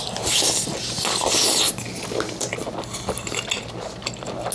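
Close-miked chewing of a soft mouthful of rice, egg and tteokbokki sauce, with wet mouth noises and scattered small clicks, fuller in the first two seconds and sparser after.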